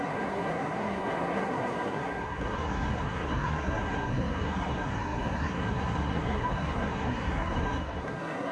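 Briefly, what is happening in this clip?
Airbus A321 cabin noise in cruise: a steady rush of airflow and engine hum.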